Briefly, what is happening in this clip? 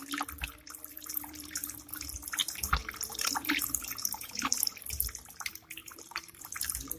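Homemade bamboo water fountain running: several thin streams of water fall steadily from the bamboo spouts and troughs and splash into a tray of pebbles.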